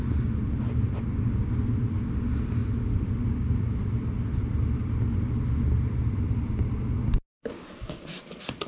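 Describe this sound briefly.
A steady low machine rumble.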